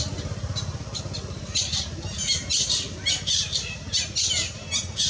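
Baby long-tailed macaque giving short, shrill squeaking cries, about three a second, growing louder about one and a half seconds in: the distress cries of an infant trying to stay with its mother.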